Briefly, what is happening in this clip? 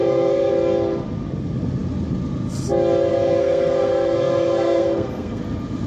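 Diesel freight locomotive's air horn blowing for a grade crossing: five blasts, the last three long, short, long, over the steady rumble of the approaching train.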